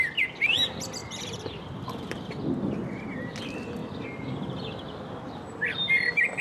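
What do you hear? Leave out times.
A songbird singing phrases of varied, clear whistles in three spells, the last the loudest, over a faint steady hiss.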